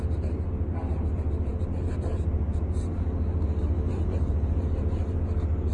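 Dip pen nibs scratching across paper in short, irregular strokes while writing, over a steady low hum.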